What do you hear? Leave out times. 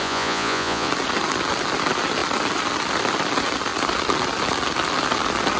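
Heavy rain falling steadily, a dense, even patter with no change in strength.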